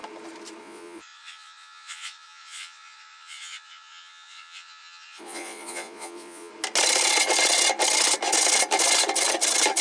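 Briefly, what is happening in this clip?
Sheet-metal cutting: tin snips shearing through a steel can lid in loud, crunchy bursts with scattered clicks.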